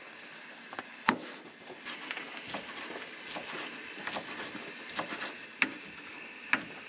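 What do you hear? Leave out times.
Camp knife chopping vegetables and herbs on a wooden cutting board.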